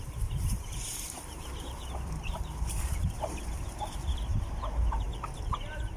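A hen clucking now and then among her chicks, which keep up a stream of short, high peeps.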